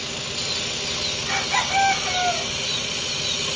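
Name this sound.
rooster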